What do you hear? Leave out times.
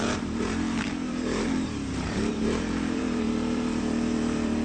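ATV engine under way.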